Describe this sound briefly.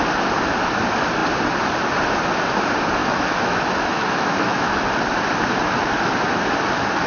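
Steady rush of water flowing over the rocks of a mountain stream, an even, unbroken noise.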